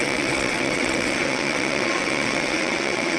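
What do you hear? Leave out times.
Toyota race truck driving at speed: its engine runs steadily under the hiss of tyre and road noise.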